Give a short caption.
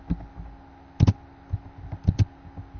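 Computer keyboard being typed on.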